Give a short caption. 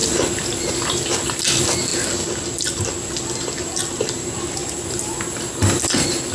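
A person eating rice and lentil dal by hand: close-up chewing with irregular mouth clicks and smacks, and fingers working the rice on the plate.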